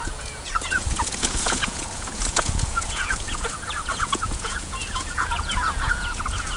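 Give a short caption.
A flock of domestic chickens clucking and calling continuously while feeding on corn, many short overlapping calls at once.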